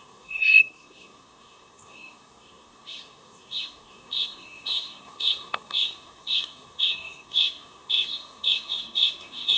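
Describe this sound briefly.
Codorniz (quail) calls traded between a horn bird-call whistle and the bird itself.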